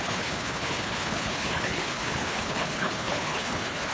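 Fast mountain river rushing over rocks, a steady wash of water noise, with faint voices over it.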